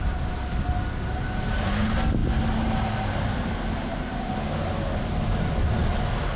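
Steady street traffic rumble, with a vehicle passing close that is loudest about two seconds in.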